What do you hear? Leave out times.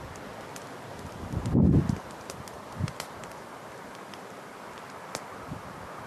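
Wood campfire crackling and popping in dense, rapid sharp snaps.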